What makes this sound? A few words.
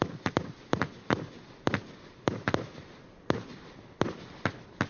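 fireworks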